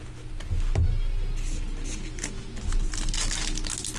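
Foil trading-card pack being torn open and crinkled by hand, faint, with the crackling thickening from about three seconds in. A soft knock about a second in.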